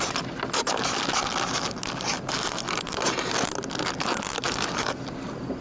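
Close crackling and rustling handling noise, like fingers rubbing on the camera and its microphone. It stops about five seconds in, leaving a faint steady hiss.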